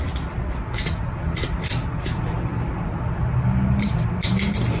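Dummy .22 LR rounds being pressed one by one into an extended 10/22 rifle magazine: a handful of short, sharp clicks spread out, the loudest about two seconds in and another near the end.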